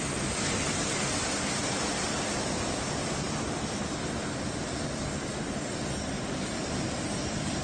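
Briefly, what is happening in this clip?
Several C-130 Hercules turboprop transports, with both six-bladed and four-bladed propellers, taxiing with all engines running.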